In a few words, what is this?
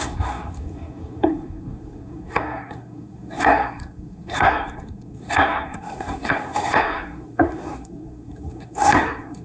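frying, knife chopping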